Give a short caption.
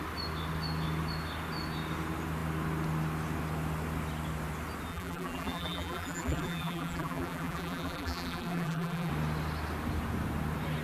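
Class 345 electric train approaching along the line: a steady low hum.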